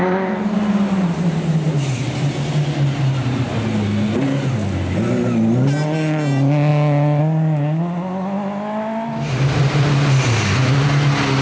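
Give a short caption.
Classic Lada saloon rally car driven hard on gravel: its engine revs rise and fall again and again through gear changes and corners, with tyres skidding and scrabbling on the loose surface.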